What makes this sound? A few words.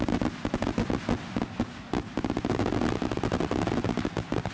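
fireworks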